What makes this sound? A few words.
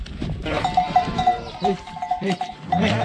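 sheep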